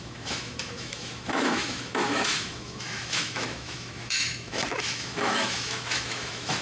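Irregular knocks, clunks and clatter of sound gear being handled and taken down, about seven separate hits with a sharp click in the middle, over a low room hum.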